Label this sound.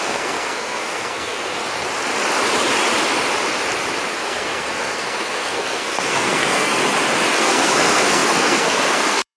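ocean waves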